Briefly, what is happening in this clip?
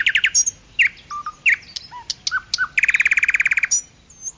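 Birdsong.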